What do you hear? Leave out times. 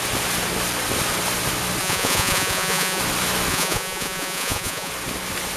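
A boat's motor running steadily under water rushing past the hull, with wind buffeting the microphone.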